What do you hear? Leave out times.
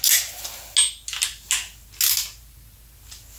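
Hand ratchet and socket extension on the engine's water pump bolts: irregular sharp metal clicks and clinks as the bolts are run in hand-tight.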